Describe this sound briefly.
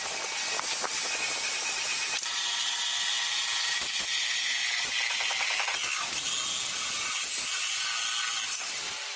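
Bosch corded jigsaw running and cutting a curved line through a thick pine board.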